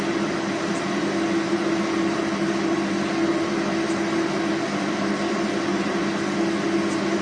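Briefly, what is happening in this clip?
Miele microwave oven running with a steady hum.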